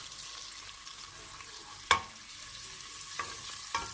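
Sliced onion sizzling as it fries in hot oil and butter in a metal pot, being sautéed and stirred. The spatula knocks against the pot several times, loudest about halfway through.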